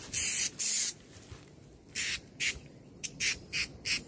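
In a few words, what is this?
parrot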